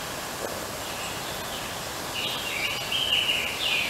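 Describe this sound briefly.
Wild turkey calling: several short, rapid rattling series of calls spaced through.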